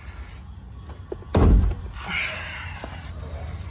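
A single loud thunk about one and a half seconds in as the Kia Seltos's hood release is pulled from the driver's footwell and the hood latch pops, followed by softer rustling.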